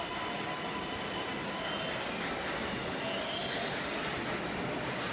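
New York City Subway R188 train pulling into the platform and slowing to a stop, steady running noise with faint wheel and brake squeals.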